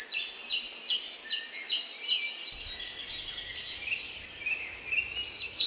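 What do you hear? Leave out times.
Small songbirds singing outdoors.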